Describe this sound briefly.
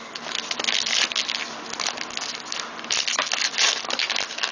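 Trading-card paper wrapper and card sleeve being torn open and handled, crinkling and rustling in quick irregular crackles.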